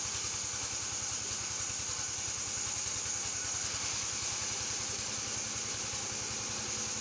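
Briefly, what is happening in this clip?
Band sawmill running steadily: a constant machine drone with fine even pulsing and a high steady whine.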